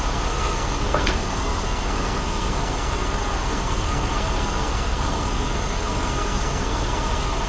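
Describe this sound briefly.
Car engine idling steadily under an open hood, running again after its starter motor was replaced.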